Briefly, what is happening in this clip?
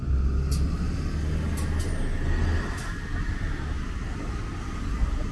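Street traffic.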